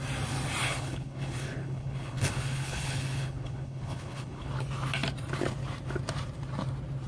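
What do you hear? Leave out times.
Breath blown through a drinking straw across wet alcohol ink, in several long, soft puffs of air.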